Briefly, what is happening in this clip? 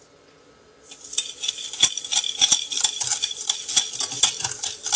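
Wire whisk stirring dry granulated sugar and gelatine powder in a glass bowl.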